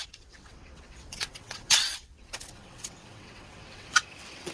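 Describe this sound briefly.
Irregular metallic clicks, clinks and a few sharp knocks as tools and metal blower-engine parts are handled and set down during disassembly.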